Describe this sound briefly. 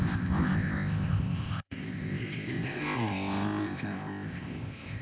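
Motocross dirt bike engines revving hard on track, the pitch rising and falling over and over as the riders open and close the throttle and shift.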